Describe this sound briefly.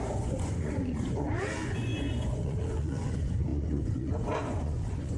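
A group of motorcycles, sport bikes and V-twin cruisers, riding slowly past in a column, their engines running at low revs in a steady, loud drone.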